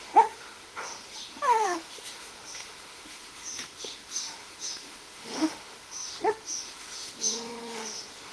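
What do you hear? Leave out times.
Young puppies yelping and whimpering: a dozen or so short, high yips that drop in pitch, coming singly and in quick pairs.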